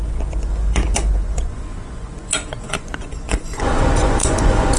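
Scattered light clicks and taps of small screws, a nut and plastic parts being handled and fitted by hand onto a 3D printer extruder and stepper motor. A low steady hum comes up about four seconds in.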